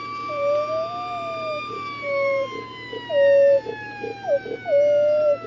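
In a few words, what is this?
dog and siren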